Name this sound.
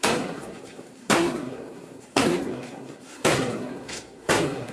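door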